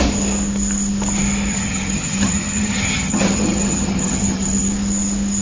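A cricket chirping faintly, a high note pulsing on and off about twice a second, over a low steady hum.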